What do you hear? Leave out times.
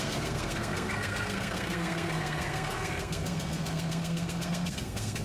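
Engine of a veteran Cadillac running as it drives along, heard from on board.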